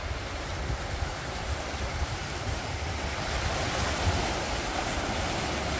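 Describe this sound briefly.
Sea surf washing on the shore, with wind gusting on the microphone.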